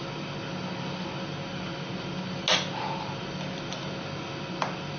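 Small hard clicks of makeup items being handled, a sharp one about two and a half seconds in and a fainter one near the end, over a steady low room hum.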